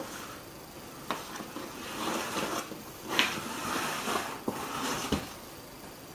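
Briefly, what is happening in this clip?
A cat scrambling at a hole: rustling and scraping.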